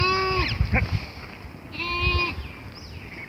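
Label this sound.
livestock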